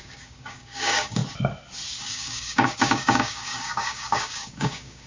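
A rag rubbed back and forth over the surface of a New Wave wooden artist's palette, wiping oil off the wood: a run of irregular scrubbing strokes that starts about a second in.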